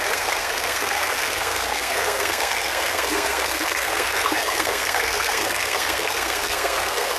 Genappe, Belgique - Ry d'Hez river
The Ry d'Hez river, flowing in a very bucolic landcape.